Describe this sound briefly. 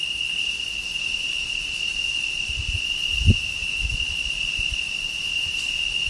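Crickets trilling in one steady, unbroken high-pitched chorus, with a few short low thumps.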